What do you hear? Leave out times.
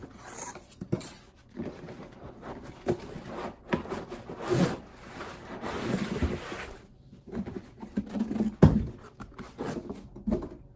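Cardboard packaging being opened and unpacked by hand: flaps and sleeves rubbing and scraping.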